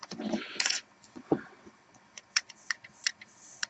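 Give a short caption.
A thin metal pick nudging and tapping a freshly wrapped wire coil on a rebuildable atomizer deck to spread its turns, where the top of the coil was glowing too hot. Faint.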